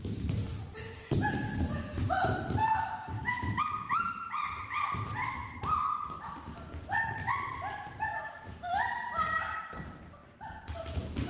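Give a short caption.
Repeated heavy thuds and taps of dancers' bodies and feet on a studio floor.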